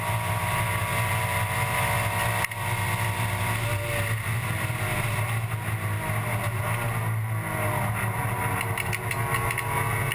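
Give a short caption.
Alfa Romeo 156 GTA race car's V6 engine heard from inside the cockpit, running hard at high revs.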